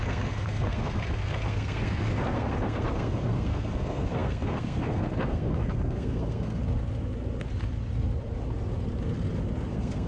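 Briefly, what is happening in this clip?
A motor vehicle on the move.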